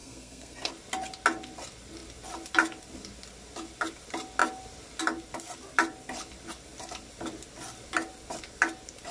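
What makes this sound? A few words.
spatula in wok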